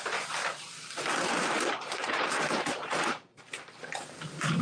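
Brown paper grocery bags crinkling and rustling as they are handled, in irregular bursts with several sharp crackles.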